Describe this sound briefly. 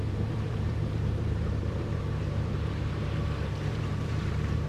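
Sailboat's engine running steadily under way, a constant low hum, with water rushing and splashing along the hull.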